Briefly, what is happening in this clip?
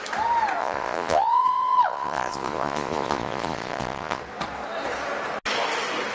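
Ice hockey game sounds in a rink: overlapping voices from the bench and spectators, with scattered knocks of sticks and puck.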